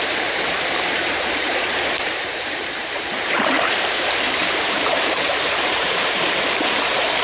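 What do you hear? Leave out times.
Shallow stream running over a gravel bed: a steady rush of rippling water.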